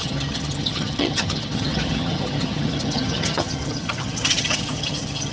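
Whole boiled eggs sizzling in hot oil in a kadai as they fry golden. A metal spatula clicks sharply against the pan twice.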